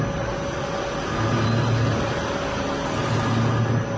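ALCK6160X1500 CNC lathe running with its chuck spinning a metal shaft: a steady machine whine with a low hum that swells and fades about every two seconds.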